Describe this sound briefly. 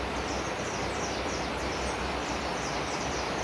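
Wild birds chirping and calling over a steady rushing background.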